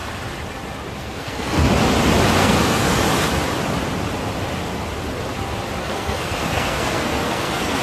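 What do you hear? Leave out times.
Sea waves breaking and washing up the shore.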